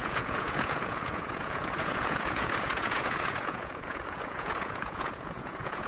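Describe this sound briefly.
Wind buffeting the microphone on the open deck of a moving tour boat, over the low rumble of the boat's engine and the water.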